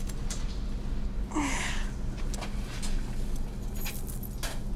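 Low steady hum, with a few faint clicks and one short sound with a falling pitch about one and a half seconds in.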